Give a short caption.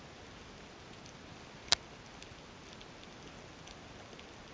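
Underwater ambience through a camera's housing.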